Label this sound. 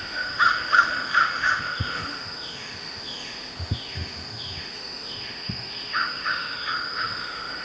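turkey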